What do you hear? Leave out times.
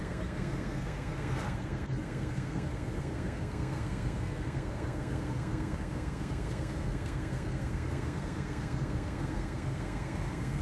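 Steady road and engine noise heard inside a moving vehicle's cabin at highway speed, a low, even rumble.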